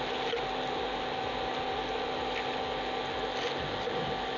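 Nendran banana chips deep-frying in coconut oil, a steady sizzle, at the stage when they are crisp and ready to lift out, over the steady hum of an induction cooktop. A single light clink of the metal slotted spoon against the pan about half a second in.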